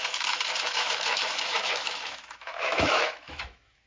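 Dry breakfast cereal poured from its box into a bowl, the pieces rattling down in a fast, dense patter. A low thump comes about three seconds in, after which it falls quiet.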